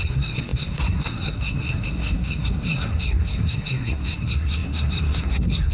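Low rumbling and rustling as two Akita dogs nose through grass, with a fast, evenly repeated high chirping, about five a second, in the background.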